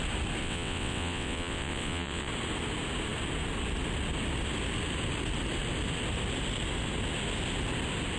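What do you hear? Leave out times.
Heavy storm swell breaking and surging over a rock wall: a loud, steady rush of churning whitewater.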